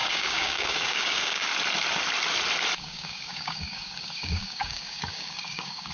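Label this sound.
creek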